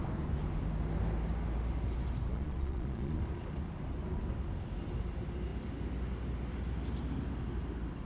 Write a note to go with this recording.
Next to the railroad tracks, The train runs through, Zoom H2n MS+XY